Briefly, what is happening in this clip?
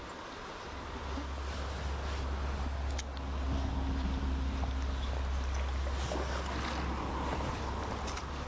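Small forest stream running and splashing.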